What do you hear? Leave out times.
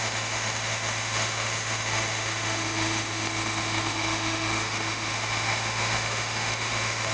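Honda Dream Yuga's 110 cc single-cylinder four-stroke engine running steadily at idle during a carburettor mileage setting.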